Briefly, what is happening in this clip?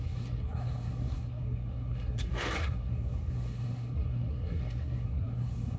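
Small stones clicking against each other and the plastic container as a hand picks through them.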